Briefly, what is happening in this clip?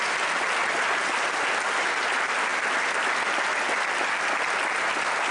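A large audience applauding: dense, steady clapping.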